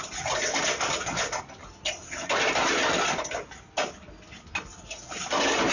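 Steel ladle scraping and clanking against a black frying pan as onion-chilli masala is stirred and fried in hot coconut oil over a gas flame, with a steady sizzling hiss. The stirring comes in loud stretches, easing off for a moment about three and a half seconds in.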